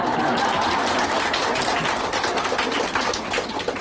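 An audience clapping, a dense patter of many hands that dies away toward the end.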